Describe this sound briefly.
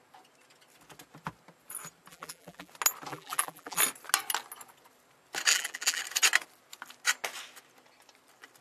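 Abrasive cut-off saw (chop saw) grinding through steel rectangular tube.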